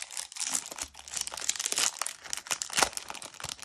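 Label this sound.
foil wrapper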